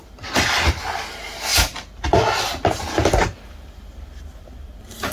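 Stiff card packaging being handled in a moulded pulp tray: scraping and rustling in bursts, with a few sharp clicks, for about three seconds, then once more briefly near the end.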